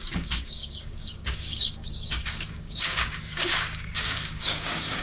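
Small birds chirping in short, scattered calls, over faint rustling and handling noises.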